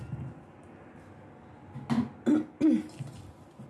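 A person coughing three times in quick succession, starting about one and a half seconds in.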